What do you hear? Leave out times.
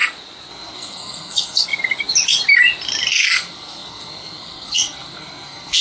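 Red-billed blue magpie calling.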